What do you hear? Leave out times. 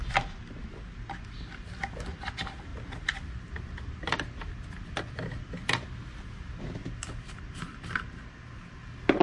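Hand tools and metal parts clinking and knocking during car repair work: scattered irregular taps with a few louder knocks, over a low steady hum.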